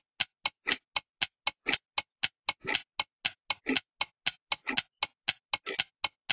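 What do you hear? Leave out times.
Steady clock-like ticking.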